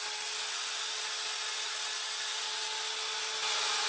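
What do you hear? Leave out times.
Corded handheld rotary grinder running steadily with a high whine while its grinding stone sharpens the cutters of a chainsaw chain, metal grinding against the stone.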